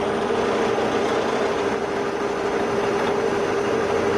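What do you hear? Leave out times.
A metal lathe starts up and runs steadily through a light finishing skim cut on a steel bar held between the chuck and the tailstock center.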